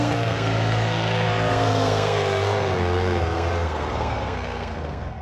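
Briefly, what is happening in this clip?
Competition pulling tractor engine running hard at high revs under load while dragging a weight-transfer sled.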